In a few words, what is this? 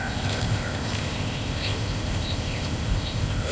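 eating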